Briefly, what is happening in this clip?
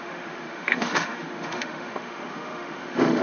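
Car cabin noise while driving through storm-surge floodwater.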